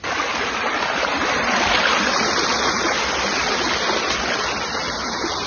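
Creek water rushing over rocks: a steady, even rush that starts abruptly just after the start.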